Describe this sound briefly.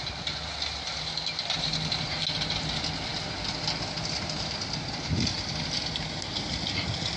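Steady low engine drone across the harbour water, with faint crackling over it.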